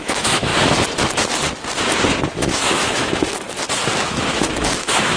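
Footsteps crunching and creaking in deep snow on a plank footbridge, a dense irregular crackle of compacting snow, with a sharp click near the end.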